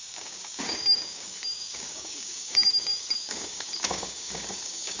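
Clunks and rattles from a PVC-pipe chicken-coop frame and its swing-arm wheel being lifted and worked by hand: several separate knocks, the loudest about four seconds in.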